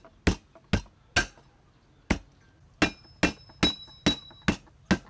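Heavy metal cleaver striking lemongrass stalks on a thick wooden chopping block: about a dozen sharp knocks, roughly two a second, with a short pause a little before halfway. Several of the later strikes leave the blade ringing briefly.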